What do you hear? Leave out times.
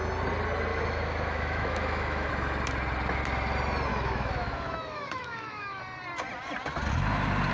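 Off-road 4x4's engine running as it tries to drive out of a mud bog, its front tyres spinning in the mud.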